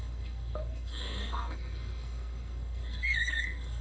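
Mostly quiet room, then about three seconds in a short, faint, high wavering squeak: a person's strained vocal whimper at the burn of a swallow of cask-strength Scotch.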